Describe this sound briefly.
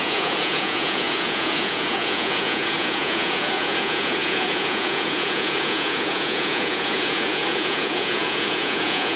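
Boeing B-17's Wright R-1820 Cyclone radial engines running at idle, a loud, steady drone that stays even throughout.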